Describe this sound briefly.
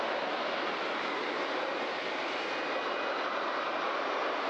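Lockheed Martin F-35B Lightning II in a steady hover in short take-off/vertical landing mode, its F135 jet engine and shaft-driven lift fan running loud and steady with faint high whining tones over the jet noise, as it descends for a vertical landing.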